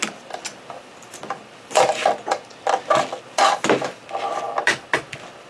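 Irregular light clicks and knocks as a sewing machine's power cord and its plastic plug are handled and shifted about.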